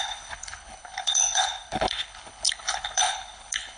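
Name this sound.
drinking glass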